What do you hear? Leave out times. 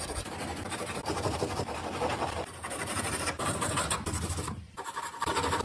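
Graphite pencil scratching on drawing paper: dense, continuous hatching and shading strokes, with a few short breaks.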